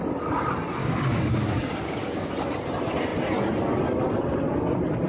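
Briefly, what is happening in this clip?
Jet aircraft flying past in an aerobatic display.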